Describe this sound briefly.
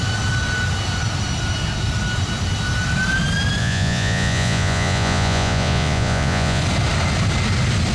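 Jet airliner's engines spooling up to takeoff power.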